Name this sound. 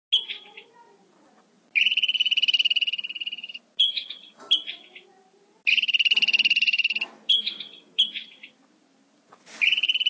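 goat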